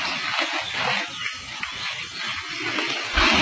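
A baby elephant sliding down a muddy forest slope, a rustling, scraping noise of its body through wet leaves and mud over a steady hiss, growing louder near the end.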